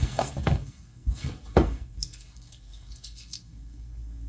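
Short knocks and light scrapes of a steel ruler and a sheet of cardboard being set down and lined up on a wooden worktable, the loudest knock a little over a second in. After that it is quieter, with a faint low hum.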